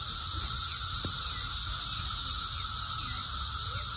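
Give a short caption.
A dense chorus of Brood X periodic cicadas: a continuous, steady high-pitched drone with a weaker lower hum beneath it, unbroken throughout.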